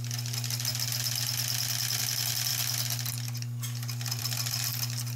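Sewing machine stitching a seam through patchwork quilt fabric: a fast, even run of stitches lasting about three and a half seconds, then a shorter burst about three and a half seconds in.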